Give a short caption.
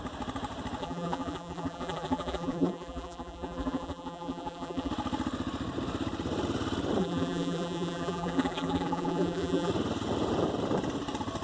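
Motorcycle engine running steadily as the bike is ridden at low speed.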